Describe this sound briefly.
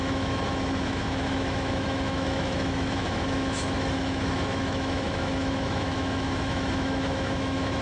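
Two Amtrak GE Genesis P42 diesel locomotives idling at a standstill: a loud, steady drone on one constant pitch.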